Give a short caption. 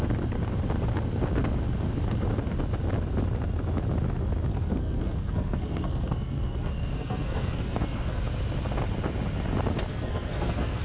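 Motorcycle running steadily at road speed, with wind buffeting the microphone.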